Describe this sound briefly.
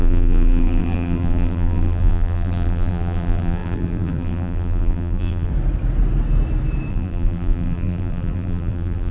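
Road traffic on a city street.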